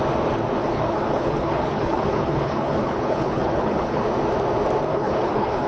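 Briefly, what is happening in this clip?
Cockpit noise of an F-16 fighter jet in flight: a loud, steady rush of jet engine and airflow heard inside the canopy, with a low hum running underneath.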